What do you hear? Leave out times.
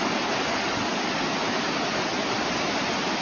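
Steady, loud rushing noise of water, unbroken throughout.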